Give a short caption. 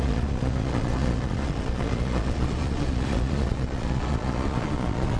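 Motorcycle engine at speed on a racetrack: its pitch drops.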